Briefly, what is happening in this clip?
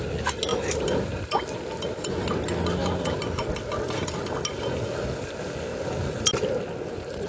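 Steady roar of an outdoor gas wok burner under a wok of simmering seafood and vegetables, with scattered light metal clinks of a spatula and tongs against the wok.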